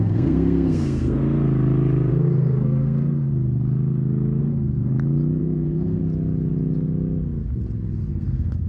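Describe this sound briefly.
Side-by-side UTV engine revving up and down as it climbs rock ledges.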